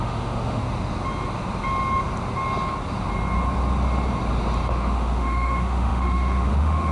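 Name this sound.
backup alarm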